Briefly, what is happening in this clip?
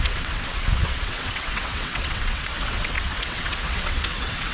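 Steady rain falling, with many separate drops ticking throughout.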